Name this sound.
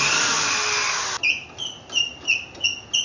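power drill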